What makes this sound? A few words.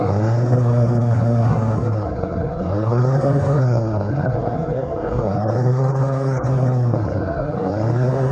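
string trimmer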